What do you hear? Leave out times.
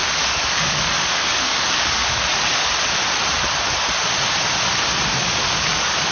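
Water from a tiered concrete fountain pouring over its ledges and splashing into the pool below, a steady rushing of water.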